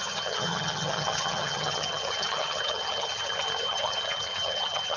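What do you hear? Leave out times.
Water jetting into a sump pit from the side inlet and splashing steadily onto the water in the pit.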